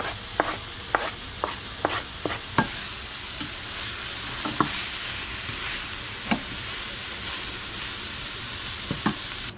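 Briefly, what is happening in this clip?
Chopped tomatoes, onion and greens sizzling in a hot stainless steel pan as a wooden spoon stirs them.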